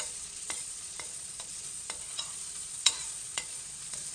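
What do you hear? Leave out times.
Chopped red onion sizzling in a little oil in a stainless steel pan, a steady high hiss.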